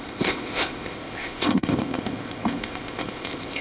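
Light clicks and taps of small round metal nail-stamping plates being lifted and set down on a paper-towel-covered surface, with one sharper click a little before halfway.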